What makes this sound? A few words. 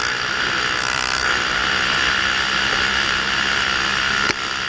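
ATV engine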